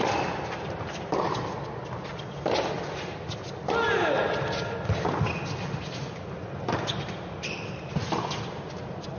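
Tennis rally on a hard court: racket-on-ball strikes about every second and a half, with the ball bouncing between them. A short loud vocal sound on one shot about three and a half seconds in.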